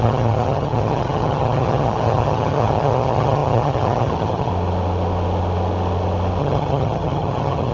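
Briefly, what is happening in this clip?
Deutz-Fahr Agrotron 115 MK3 tractor's 4.8-litre Deutz BF6M 1012 EC six-cylinder diesel running on the road.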